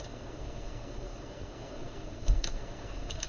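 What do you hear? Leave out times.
Light clicks and taps of small plastic and die-cast parts being handled and pressed together on a model car kit.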